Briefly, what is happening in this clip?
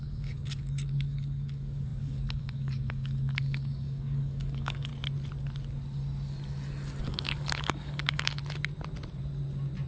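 A soft pouch of wet cat food being squeezed and crinkled, with the paté dropping onto a stainless steel tray.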